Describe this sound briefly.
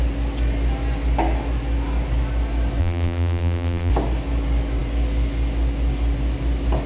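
A steady low machine hum with a constant tone runs throughout. Over it come a few faint knocks of a knife cutting raw chicken on a plastic cutting board.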